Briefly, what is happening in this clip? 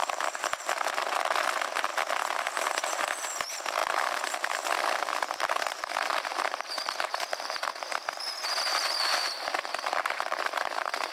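Motorcycle riding at road speed: steady wind rush and buffeting on the microphone, with a thin, wavering high whine over it.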